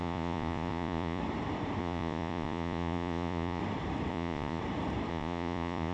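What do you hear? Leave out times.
Steady road and tyre noise with engine hum, heard from inside a moving car's cabin.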